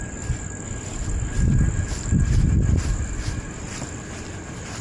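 Crickets chirping steadily, a continuous high trill with faint pulses about three times a second. A few low rumbling bumps, the loudest sounds, come about one to three seconds in.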